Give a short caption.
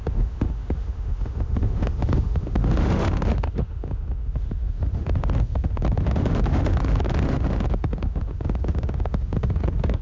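Wind buffeting the phone's microphone with road rumble from a moving car.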